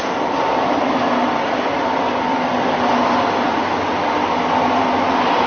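Steady running noise of food-processing factory machinery: an even rushing din with a faint constant hum, unbroken throughout.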